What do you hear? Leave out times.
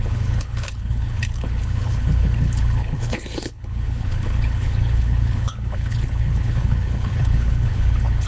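Eating sounds: a metal spoon scraping and clinking against a ceramic mug of soup, with slurping and chewing, a few sharp clinks standing out. A steady low hum runs underneath.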